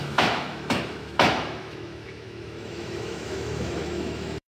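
Street background with motor traffic hum. Sharp knocks come about twice a second in the first second and a half, then the hum runs on steadily until the sound cuts off abruptly near the end.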